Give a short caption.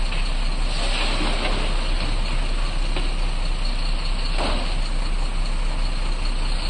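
Heavy diesel engines of a crawler excavator and a dump truck running steadily, with a rumble. Loud crashes of rock come now and then.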